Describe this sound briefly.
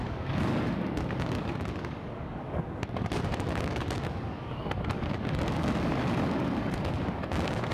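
Finale of a large professional fireworks display: a dense, unbroken barrage of aerial shell bursts and crackle.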